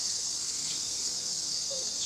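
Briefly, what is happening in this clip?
Insects buzzing in a steady, high-pitched chorus.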